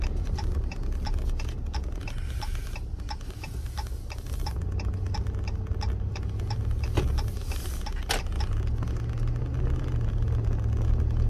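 Truck running at road speed, heard from inside the cab while towing a trailer: a steady low engine and road rumble, the engine note swelling twice. Faint regular ticking runs through the first half, and there are a few sharp knocks or rattles in the second half.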